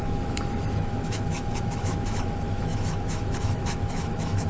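Red Sharpie marker writing on paper, a quick run of short scratchy pen strokes, over a steady faint hum.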